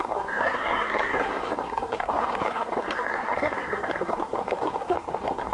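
Horses' hooves clip-clopping in many quick, irregular strikes, with a horse neighing twice: a wavering whinny about half a second in and another about three seconds in.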